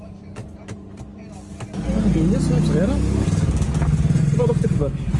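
Gas burner under a large sac griddle running with a loud, low roar from about one and a half seconds in, with voices over it.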